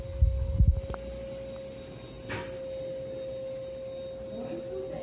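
A steady single-pitched hum of unknown origin sounds throughout. About half a second in there are a few loud, low thumps of handling. A little under two and a half seconds in there is a brief paper rustle as a glossy catalogue page is turned.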